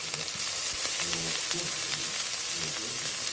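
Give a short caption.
Steak sizzling as it fries in a pan.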